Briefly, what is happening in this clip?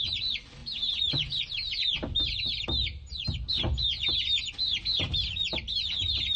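A box full of young domestic chicks peeping without pause, many short high calls overlapping, with soft low knocks underneath.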